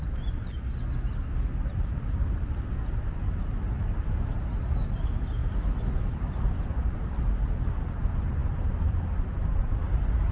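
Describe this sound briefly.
City park ambience: a steady hum of distant traffic with a low rumble, and scattered bird chirps.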